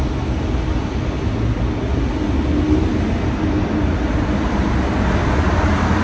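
Steady low rumble of passing road traffic that swells slightly toward the end.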